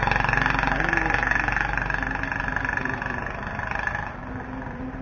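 A motor vehicle engine running steadily, its higher whine fading out about four seconds in as the overall sound slowly gets quieter.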